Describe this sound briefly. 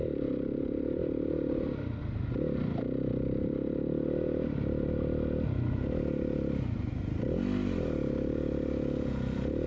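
Dirt bike engine revving up and down as the bike is ridden.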